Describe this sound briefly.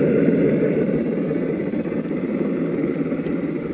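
Garden-scale model train running past.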